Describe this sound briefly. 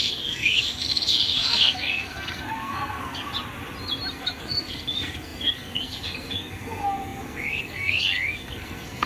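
Many small birds chirping together in a morning chorus of quick, high sweeping chirps. The chirping is thickest through the first two-thirds and thins out later, over a low, steady background rumble.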